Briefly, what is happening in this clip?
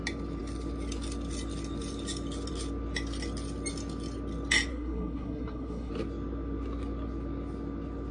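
Kitchen food-prep handling: dishes and utensils clinking against a plate and bowl.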